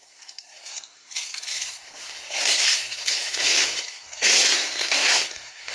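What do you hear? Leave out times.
Dry banana leaves and undergrowth rustling and crackling as someone pushes through them.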